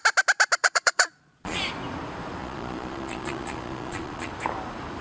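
Primos Squirrel Buster squirrel call sounding a fast run of about ten short barks in just over a second, a "speed bark" imitating a squirrel's alarm bark. After that comes a steady outdoor background hiss with a few faint ticks.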